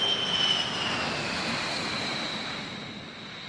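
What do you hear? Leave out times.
B-1B Lancer's four F101 turbofans whining past on approach to land.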